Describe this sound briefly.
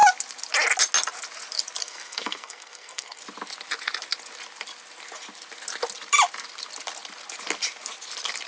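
Noodle-eating sounds.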